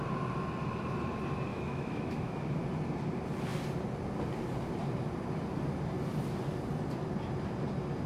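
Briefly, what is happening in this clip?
Cabin noise of an Incheon Airport Maglev UTM-03 train running along its guideway.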